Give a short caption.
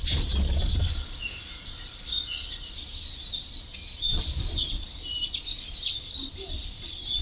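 Eurasian siskins and common redpolls twittering in a high, busy, unbroken chatter.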